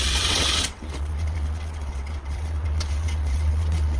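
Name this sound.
cordless drill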